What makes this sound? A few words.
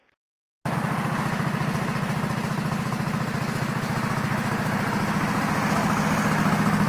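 scooter exhaust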